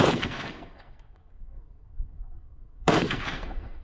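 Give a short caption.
Soviet SKS semi-automatic rifle firing 7.62x39 rounds.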